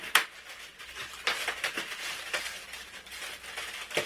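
Cardboard chocolate advent calendars being handled and their doors torn open: scattered crinkling and rustling of card and packaging, with one sharp crack near the start.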